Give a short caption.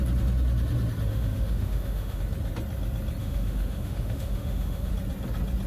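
1953 Chevrolet pickup's engine running at low speed, heard from inside the cab.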